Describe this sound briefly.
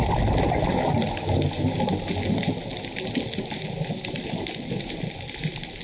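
Underwater scuba breathing.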